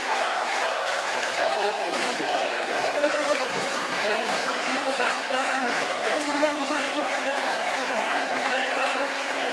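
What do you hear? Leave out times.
Football crowd cheering and singing in celebration of a goal: a loud, steady roar of many voices with a chant carried through it.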